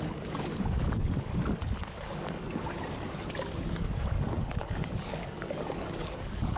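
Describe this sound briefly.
Wind gusting on the microphone over open water, with small water splashes from packraft paddling.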